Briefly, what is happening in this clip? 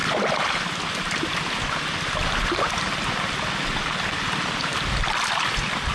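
Shallow muddy water splashing and sloshing as a person wades and rummages through it by hand among water plants: a few scattered splashes over a steady watery hiss.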